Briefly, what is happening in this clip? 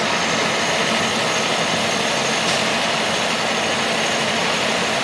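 Heavy diesel trucks driving past with engine and road noise.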